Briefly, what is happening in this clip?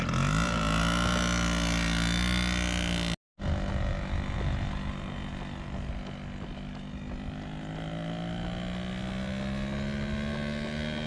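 Peugeot 102 SP moped's small two-stroke engine running just after a cold start, revved up and down repeatedly as it pulls away. After a sudden cut, the same moped is heard farther off, its engine note rising steadily as it rides along the road.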